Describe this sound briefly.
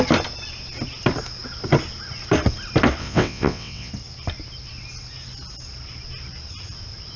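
A horse's hooves knocking on a wooden board platform as the filly steps up onto it and shifts her feet.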